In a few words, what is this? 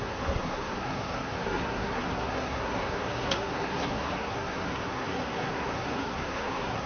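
crossbow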